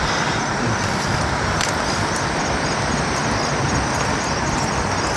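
Steady rushing of a fast-flowing river over rocks, with one short sharp click about one and a half seconds in.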